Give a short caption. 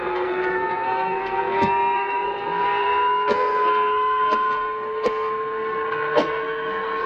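Helicopter turbine engine starting.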